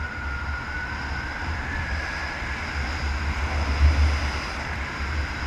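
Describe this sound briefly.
Wind buffeting the microphone of a skydiver's camera during descent: a rumbling, gusting wind noise that swells and fades, with a thin wavering whistle that comes and goes.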